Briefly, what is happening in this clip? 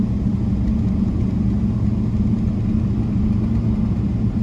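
Steady low cabin hum inside a Boeing 777-300ER on the ground before takeoff, its GE90-115B engines running at low power.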